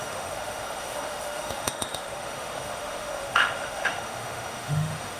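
Calf's feet and onions frying in oil under chickpeas in an aluminium pot, sizzling steadily. A few light clinks of a utensil against the pot come about one and a half and three and a half seconds in, and a soft knock comes near the end.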